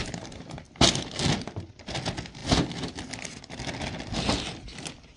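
Crinkly fabric pop-up cat tunnel rustling and crackling in irregular bursts as a cat scrambles into it, the loudest about half a second in.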